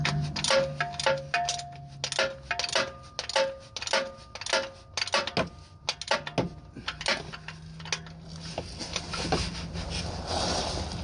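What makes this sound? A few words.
ratchet wrench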